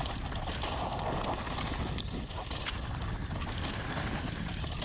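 Mountain bike ridden fast down a dusty, rocky dirt trail, heard from a helmet camera: a steady rush of wind on the microphone over tyre noise on loose dirt, with frequent knocks and clatters as the bike hits rocks and bumps.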